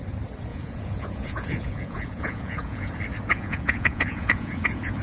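Mallards quacking softly while feeding: a quick run of short calls that starts about one and a half seconds in and is busiest near the end, over a low steady rumble of background noise.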